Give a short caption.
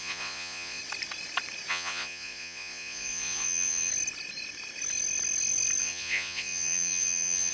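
Night chorus of calling insects.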